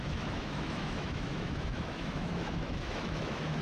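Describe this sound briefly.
Steady wind buffeting the microphone over small waves washing onto a sandy shore.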